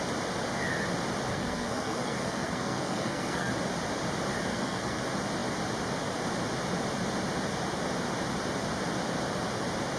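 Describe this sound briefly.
Steady rushing of running water, an even noise with no change.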